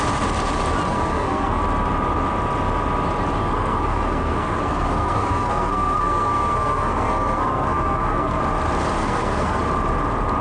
Port de Plaisance des Sablons, Saint-Malo, France - Arrival of the ferry at the Saint-Malo seaport 02
Arrival of the ferry at the Saint-Malo seaport
Nice weather, sunny, no wind, calm and quiet sea.
Recorded from the jetty with a H4n in stereo mode.
Motors from the ferry.
Machines from the ramp for passengers.
People passing by, adults and kids talking.
Ramp for passengers